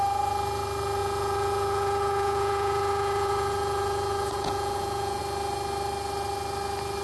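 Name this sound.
3D printer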